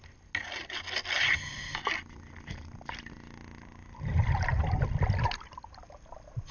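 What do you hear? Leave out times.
Scuba diver breathing through a regulator underwater.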